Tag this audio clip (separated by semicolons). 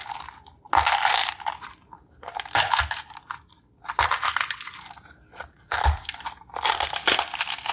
munch; grow; pepper; vines; eat; interior; wet; apple; crunch; chew; zombie; bell; bite